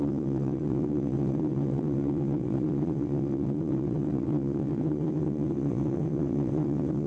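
Boeing 757-200 twin-jet in flight, heard from inside the cabin: a steady, loud low rumble of engines and airflow that does not rise or fall.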